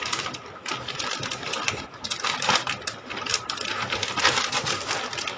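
Clear plastic packaging bag crinkling and rustling as folded fabric is pulled out of it by hand, a run of irregular small crackles.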